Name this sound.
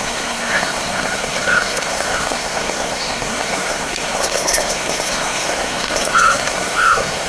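birds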